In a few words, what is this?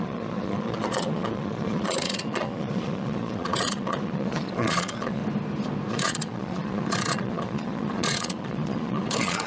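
ratchet wrench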